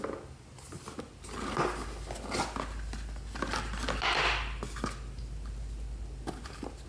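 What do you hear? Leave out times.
Cardboard gift box being opened and handled, with small items lifted out: scattered taps, scrapes and rustles of cardboard and small objects.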